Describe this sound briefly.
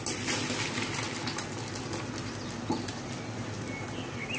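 Bread slices dipped in beaten egg frying in hot oil in a pan: a steady sizzle with scattered crackles and pops.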